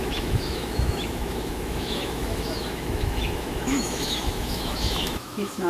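Steady rush of floodwater still running down a creek after a flash flood, with a few faint bird chirps over it. The rush cuts off suddenly near the end.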